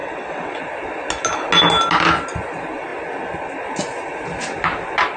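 Stainless steel pot lid and chopsticks clinking against a steel cooking pot: a cluster of sharp clanks with a short metallic ring about two seconds in, then a few lighter clicks near the end, over a steady hiss.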